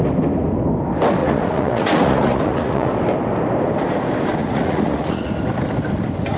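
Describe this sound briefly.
Heavy gunfire, near-continuous and echoing.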